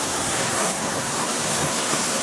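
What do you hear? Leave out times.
Waterfall pouring over rocks into its plunge pool: a steady rushing of falling water.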